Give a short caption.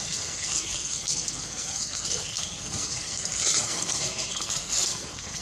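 Tropical forest ambience.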